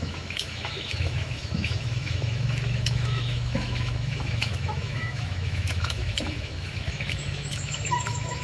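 Light rustling of shrub leaves and twigs, with scattered small clicks, as fruit is picked by hand over a low steady rumble. Faint bird chirps sound in the background.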